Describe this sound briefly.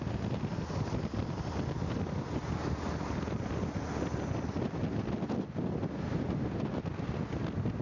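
Steady road noise from a moving car, with wind buffeting the microphone over the engine and tyre noise.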